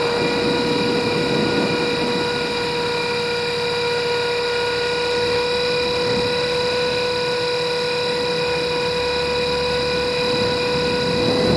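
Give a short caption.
RC helicopter's motor and rotor heard from a camera mounted on the helicopter: a steady high-pitched whine with overtones that holds one pitch, with a few rushing swells of wind noise.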